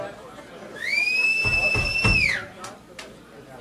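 A loud, high whistle, the kind a listener gives between songs at a rock show: it starts about a second in, slides up, holds one steady pitch for about a second, then drops off.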